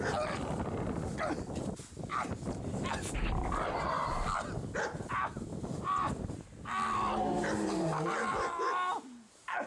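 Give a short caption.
A person growling and roaring like a beast while two men wrestle on the ground, with grunting and scuffling.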